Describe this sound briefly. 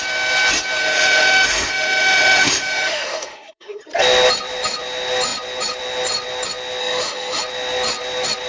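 Table saw running through a series of repeated cuts in pine strips.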